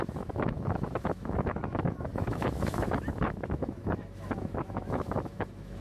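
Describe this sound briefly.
A small boat under way at sea: wind buffeting the microphone and water splashing along the hull, over the boat's steady low engine drone.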